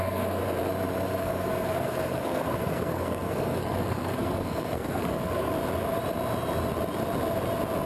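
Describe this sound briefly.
Multirotor drone's electric motors and propellers whining steadily in flight, picked up by the onboard camera, over a rushing noise of air.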